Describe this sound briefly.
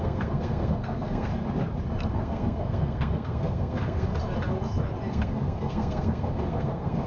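A moving suburban train: steady rumble of the running gear with irregular clicks and clatter of the wheels over the rails.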